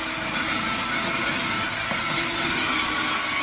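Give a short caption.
Electric food-processor squash grater running steadily, its blade shredding pieces of squash as they are pushed down the feed tube.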